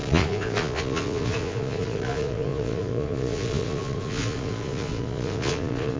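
Scattered light clicks and knocks of someone rummaging through card-storage supplies, most of them in the first second or two and a few more later, over a steady electrical hum.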